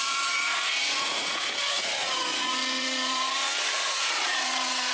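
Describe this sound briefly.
Align T-Rex 700 radio-controlled helicopter flying 3D aerobatics. Its engine and rotor blades give a loud, high-pitched whine whose pitch keeps swooping up and down with the manoeuvres.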